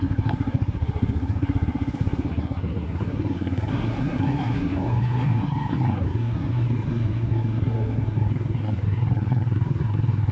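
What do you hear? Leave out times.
Small Honda motorcycle engine running while the bike is ridden, a steady drone whose pitch rises and falls several times with the throttle and gear changes.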